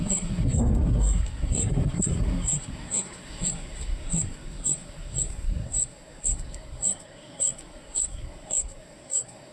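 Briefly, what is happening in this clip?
Rustling and bumping in a dry-grass ground nest as an adult bird moves off it.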